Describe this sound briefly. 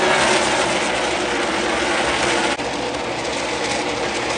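NASCAR stock cars' V8 engines running at racing speed as a pack laps the oval, heard from high in the grandstand.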